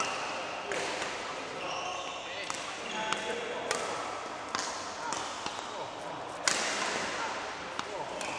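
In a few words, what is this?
badminton racket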